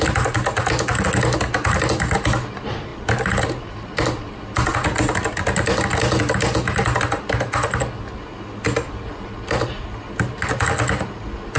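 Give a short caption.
Typing on a mechanical Apple keyboard.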